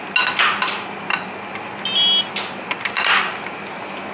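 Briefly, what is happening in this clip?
Small metal parts clicking, clinking and knocking as pins and the quick coupler are fitted to a 1/16-scale RC excavator's bucket and arm with a screwdriver.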